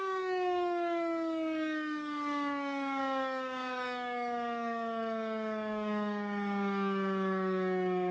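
Warning siren winding down, its single tone falling slowly and steadily in pitch throughout.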